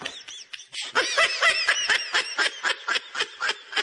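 A man laughing hard in quick, high-pitched bursts, several a second, with a brief pause about half a second in.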